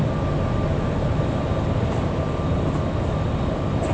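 Coach bus running while parked, heard from inside the cabin: a steady low rumble with a faint, steady high tone above it.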